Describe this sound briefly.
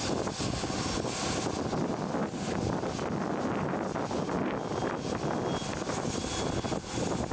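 Bombardier Global Express's Rolls-Royce BR710 turbofan engines running on the ground, a loud steady rush of jet noise.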